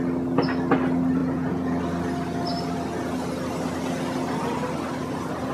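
A steady machine hum runs throughout. Two light clicks come about half a second in, and a few faint, very short high chirps sound about three times.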